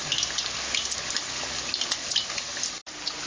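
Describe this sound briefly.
Battered pumpkin and pumpkin-seed fritters deep-frying in hot oil in a wok: a steady sizzle with frequent crackling pops.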